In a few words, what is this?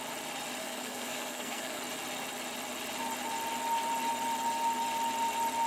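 travel lift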